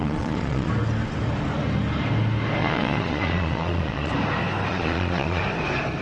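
The four radial piston engines of a Short Sunderland flying boat droning steadily as it makes a low pass close overhead.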